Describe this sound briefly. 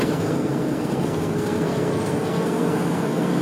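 Engine and road noise heard inside the cab of a heavy vehicle driving along, the engine pitch slowly falling and rising as it changes speed.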